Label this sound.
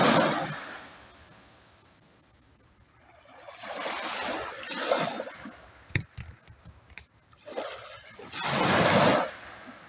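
waves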